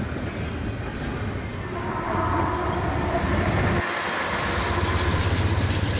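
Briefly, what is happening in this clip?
Double-stack intermodal freight cars rolling past close by, wheels clattering over the rail with some squealing on the curving shoofly track.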